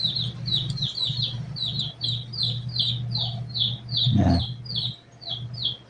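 A small bird chirping over and over, about three short falling chirps a second, over a steady low hum. A brief low sound comes about four seconds in.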